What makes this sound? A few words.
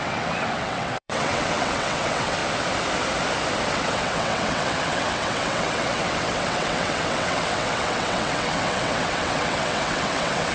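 waterfall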